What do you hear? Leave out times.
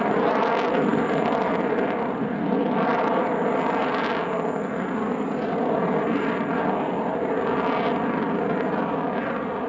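Jet noise from a Sukhoi Su-35S fighter's twin turbofan engines during a display flight, with a wavering, sweeping tone as the aircraft passes.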